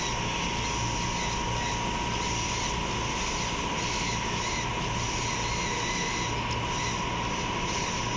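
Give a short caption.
Stainless-steel KRL Commuter Line electric train standing at the platform with its onboard equipment running: a steady hum under a constant high whine.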